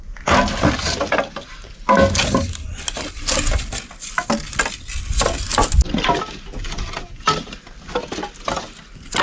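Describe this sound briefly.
Irregular knocks and clinks of cooking pots, utensils and wood being handled.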